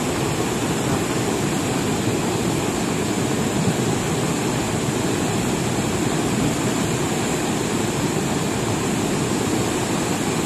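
Cold lahar flood on Semeru: a torrent of muddy water and volcanic debris rushing down the river channel, a steady heavy rushing noise.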